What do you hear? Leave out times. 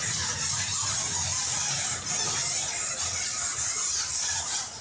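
A large colony of roosting bats squeaking, with many high-pitched calls overlapping in a dense, unbroken chorus.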